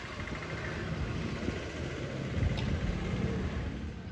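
Street traffic: a steady rumble of vehicle engines passing along the road below.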